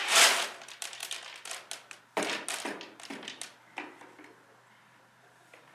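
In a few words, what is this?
dog, feed bucket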